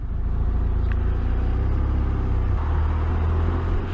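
Touring motorcycle riding along a wet road: engine and road noise with a heavy low rumble. It builds over the first half-second, then holds steady.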